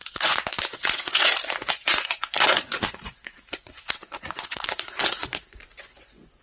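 Foil wrapper of a Pokémon TCG booster pack crinkling and tearing as it is opened and the cards are pulled out: a dense run of crackles that stops near the end.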